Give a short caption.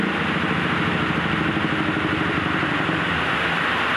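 Heavy rain pouring steadily on a road and puddles, with cars and motor scooters driving past through the wet.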